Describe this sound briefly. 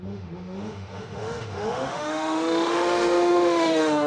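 Rally car engines worked hard at high revs, their pitch climbing and dropping through gear changes as the cars pass.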